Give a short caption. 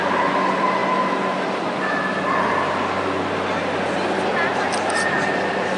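Small dogs yipping and whining over the steady chatter of a crowd in a large, echoing hall.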